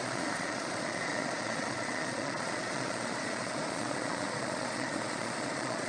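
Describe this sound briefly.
Steady, loud rush of air from a grain dryer's fans and cyclone separators.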